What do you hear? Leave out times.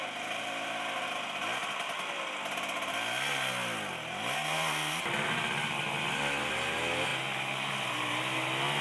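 Small moped engines revving up and down over and over, their pitch rising and falling as they labour through deep mud and water.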